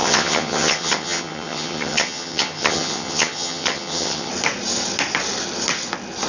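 Small four-legged walking robot stepping across a tile floor, its feet clicking and tapping at about two irregular clicks a second. It is built for carpet, so its feet slip and slide on the hard tile.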